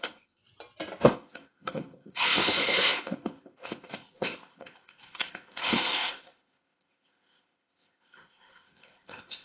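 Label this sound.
drill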